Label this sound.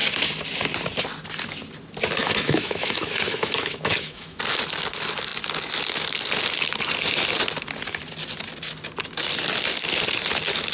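plastic bag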